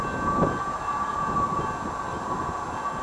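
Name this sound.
train horn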